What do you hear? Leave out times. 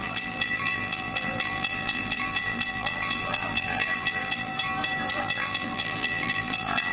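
Diesel locomotive air horn sounding the grade-crossing signal, long, long, short, long, as the train approaches, over the low rumble of the engine.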